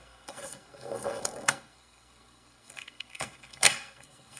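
Plastic Rescue Bots Heatwave toy being transformed by hand from fire truck to robot: rustling handling and a handful of sharp clicks as parts snap into place, the loudest about four seconds in.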